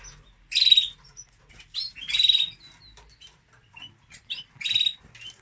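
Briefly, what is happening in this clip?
Canaries chirping: about a dozen short, high chirps at irregular intervals, with a couple of brief rustling noises from the nest in between.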